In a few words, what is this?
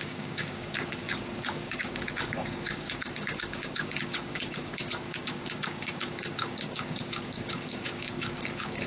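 fox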